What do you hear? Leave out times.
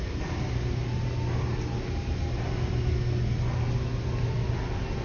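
Steady low hum and rush of a large building's ventilation or air-handling system, unchanging throughout, with no distinct knocks or clicks.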